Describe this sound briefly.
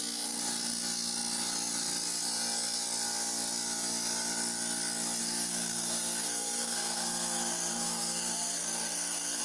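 Kobalt wet tile saw running under load as its blade cuts through a firebrick: a steady motor hum under a loud, continuous grinding hiss.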